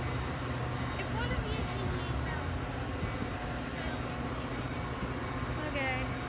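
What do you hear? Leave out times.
Metra diesel locomotive running with a steady low engine hum.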